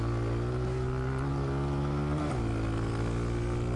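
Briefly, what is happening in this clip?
Honda CRF125F's single-cylinder four-stroke engine under throttle.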